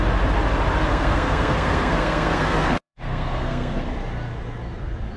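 Loud steady rumble with a low pulsing throb that cuts off abruptly about two and a half seconds in, followed by quieter, fainter outdoor street ambience.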